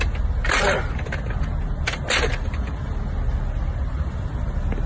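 Two sharp metallic knocks about a second and a half apart as a loaded barbell is set back onto a steel bench-press rack, over a steady low rumble.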